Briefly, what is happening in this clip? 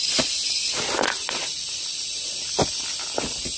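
A steady high insect drone with scattered rustles, clicks and knocks.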